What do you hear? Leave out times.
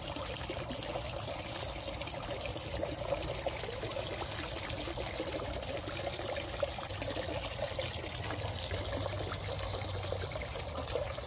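Water from a rock waterfall, fed by the pond's filter outlet pipes, pouring and trickling steadily into a turtle pond.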